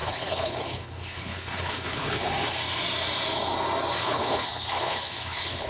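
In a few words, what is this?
oxygen lance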